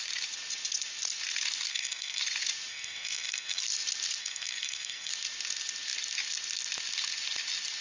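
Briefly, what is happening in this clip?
Close handling noises of a plastic label-printer housing and a sheet of material being handled: rapid irregular clicks, ticks and crinkling, thin and tinny with no low end.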